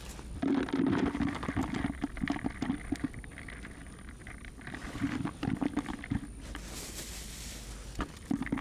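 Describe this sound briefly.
Groundbait for feeder fishing being prepared by hand.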